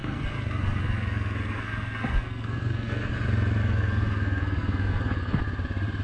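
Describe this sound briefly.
Suzuki KingQuad 750 ATV's single-cylinder engine running steadily at trail speed, its pitch wandering a little with the throttle, with the machine clattering over a bumpy dirt trail.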